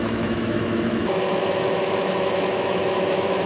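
Steady hum with several steady tones, over faint chewing of a fried chicken sandwich; the hum changes abruptly about a second in.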